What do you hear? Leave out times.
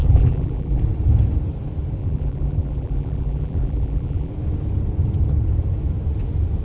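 Delivery van driving along: a steady low rumble of engine and road noise.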